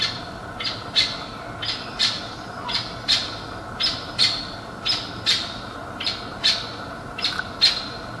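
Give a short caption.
Barbary partridge giving its mating call.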